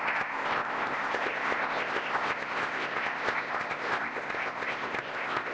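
Audience applauding: dense, steady clapping from many hands, greeting the announced overall winner.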